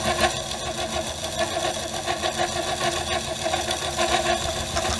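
Benchtop milling machine running a slitting saw through an aluminium block: a steady machine hum with the saw teeth chattering in the cut. A few faint ticks, which the machinist takes for hard inclusions in the 6061 aluminium striking the blade.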